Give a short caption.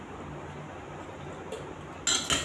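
Steel ladle clinking against a stainless steel pot and plate as chicken curry is scooped and served.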